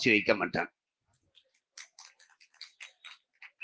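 A man's impassioned speech through a microphone, breaking off about a second in. A pause follows with faint, scattered short clicks, and his voice starts again near the end.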